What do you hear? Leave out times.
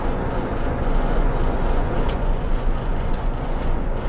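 Steady rumble of a tugboat's engine mixed with wind buffeting a phone microphone on deck, heavy in the bass.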